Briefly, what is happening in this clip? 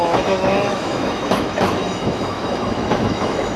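Running noise of an Oigawa Railway Ikawa Line passenger train climbing the Abt rack section, heard from an open window of the car: a steady rumble of wheels on rail with irregular sharp clicks and a faint wheel squeal on the curve.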